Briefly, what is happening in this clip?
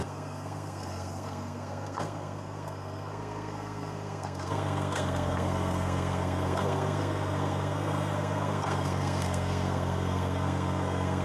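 Excavator engine running steadily under work, with scattered sharp knocks and cracks as the toothed bucket digs out dead tree roots.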